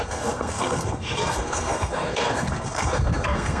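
Footsteps walking across a grass lawn, with a few light, irregular knocks and rustles.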